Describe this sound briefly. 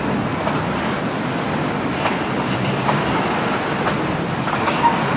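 Piggyback (trailer-on-flatcar) freight train rolling past: a steady rumble of steel wheels on rail, with scattered clicks from the wheels.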